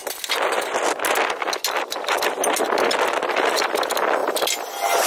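Socket wrench fitted with an 11 mm deep socket and a small universal joint, ratcheting and clinking against the sawmill's metal fittings in a run of quick irregular clicks as a bolt is worked. The clicking stops abruptly just before the end.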